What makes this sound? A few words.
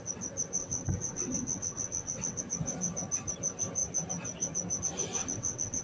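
cricket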